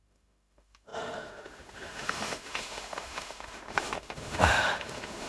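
Plastic vapor barrier sheeting crinkling and rustling under a person crawling over it, with a thump about four and a half seconds in; the rustling starts suddenly about a second in, after near quiet.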